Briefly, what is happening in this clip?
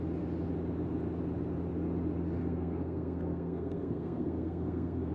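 Cabin drone of a Bombardier Dash 8 Q400 turboprop in flight.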